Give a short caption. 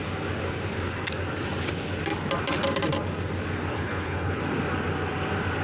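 Boat motor running steadily with a low hum under a wash of noise, the boat under way.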